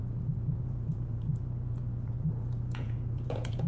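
Sliced bottle gourd being tipped from a plastic colander into a bowl of wet fermented fish sauce and pushed off with chopsticks: a few light clicks and soft wet squishes, more of them near the end. A steady low hum sits under everything.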